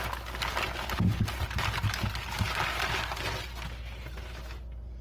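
Brown packing paper crinkling and rustling as a part is unwrapped from it, with a few dull knocks of handling about a second in; the crinkling stops near the end.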